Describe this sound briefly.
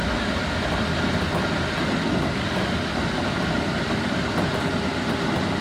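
Keisei Oshiage Line commuter train running along the track, heard from inside the front car: a steady rumble of wheels on the rails, with a faint steady whine above it.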